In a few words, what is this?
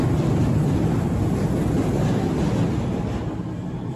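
train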